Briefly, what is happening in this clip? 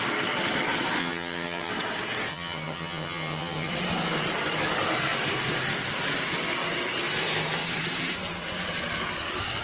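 Hornby model train running round the layout: its small electric motor whirring and the wheels rattling along the track. It gets louder and quieter as the train passes, with a few sharp clicks along the way.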